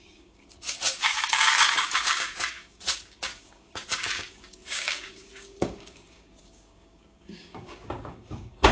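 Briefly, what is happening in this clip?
Fairy in-wash scent booster beads rattling in and pouring from their cardboard tub.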